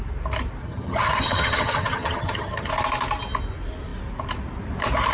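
Honda EX1000 generator engine running rough on choke, surging in three bursts about every two seconds with short sharp pops between them. It is struggling to run cleanly after being overloaded, with popping the owner puts down to backfiring through the carburetor.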